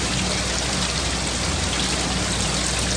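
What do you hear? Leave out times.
Water splashing and trickling steadily from the many outlets of a Matec filter press's plate stack as filtrate discharges during a press cycle, over a steady low hum.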